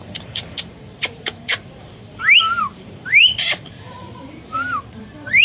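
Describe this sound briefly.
Indian ringneck parrot giving about four short rising whistled squawks, with runs of sharp clicks in between.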